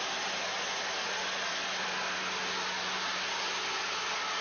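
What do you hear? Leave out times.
Kubota ARN460 combine harvester working, its diesel engine and threshing machinery giving a loud, steady drone with an even hum underneath.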